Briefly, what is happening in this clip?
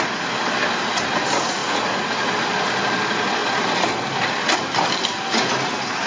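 Side-loading garbage truck running, its automated arm lifting and emptying wheeled carts, with a steady mechanical din broken by many knocks and clatters from the arm and the carts.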